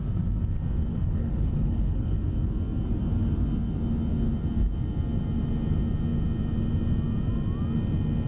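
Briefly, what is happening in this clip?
Boeing 737-800's CFM56-7B turbofan engines at takeoff thrust, heard from inside the cabin during the takeoff roll. A loud, steady rumble mixed with runway rumble, with high steady whining fan tones over it.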